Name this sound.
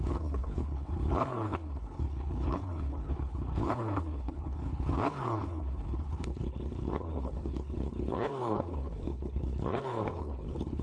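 motorcycle exhaust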